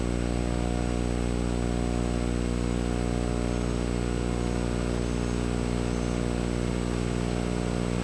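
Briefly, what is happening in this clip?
A steady, unchanging low hum with many evenly spaced overtones, holding the same level throughout.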